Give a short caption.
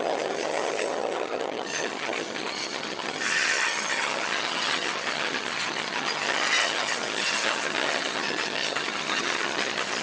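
Covered grain hopper cars of a freight train rolling past, wheels clicking over the rails with frequent short high-pitched flange squeals.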